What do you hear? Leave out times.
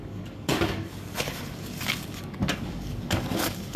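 Irregular sharp knocks and clunks of kitchen handling, including a blade cutting through a baked pizza's crust into its cardboard box, over a steady background hum.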